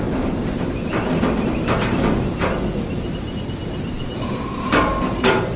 Kollafoss, Vesturárdalur, Northwest, Iceland - Wind, Metals, Sheep & Birds
Recording inside an old abandoned concrete barn with wind hitting loose metal along with the occasional sounds of sheep and birds. Recorded with a Zoom H4N